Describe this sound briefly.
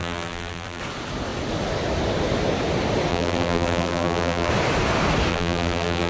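Atlantic Ocean surf on a sandy beach.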